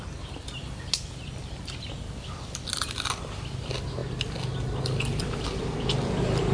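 Close-up eating sounds: scattered crunching and chewing as food is bitten, with a denser run of crunches near the middle. A low steady hum comes up and grows louder toward the end.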